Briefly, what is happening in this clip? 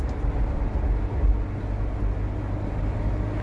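Steady low drone inside the cabin of a Mahindra Thar diesel on the move at highway speed: engine and road rumble.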